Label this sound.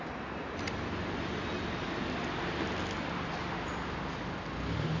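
road traffic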